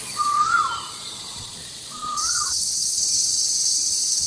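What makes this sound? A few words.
forest wildlife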